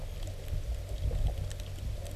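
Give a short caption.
Underwater sound: a steady low rumble of water moving against the camera, broken now and then by short trains of rapid clicks.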